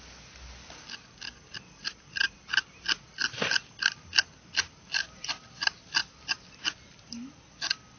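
Kitchen knife shaving the peel off a lime, a crisp cut about three times a second, starting about half a second in.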